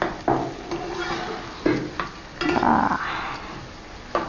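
Metal spatula stirring soya chunks in curd through a pot of frying rice masala, with irregular scrapes and knocks against the pot and a light sizzle about halfway through.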